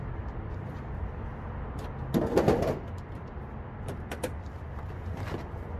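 Objects being handled and shifted by hand: scattered light clicks and knocks, with one louder short sound about two and a half seconds in, over a steady low rumble.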